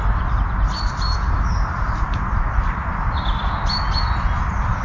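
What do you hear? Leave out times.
Small birds chirping, with many short calls sliding quickly downward in pitch, over a steady low background rumble.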